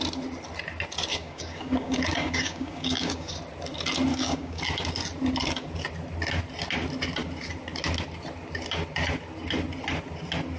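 Metal measuring spoon stirring in a metal measuring cup, scraping and clinking against its sides and bottom in irregular light clicks, as yeast nutrient and energizer powder are dissolved in water.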